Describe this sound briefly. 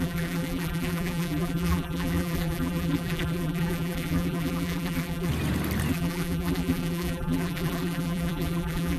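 Small pump-fed garden waterfall: a thin sheet of water pouring off a pond-liner lip and splashing steadily into the pond below.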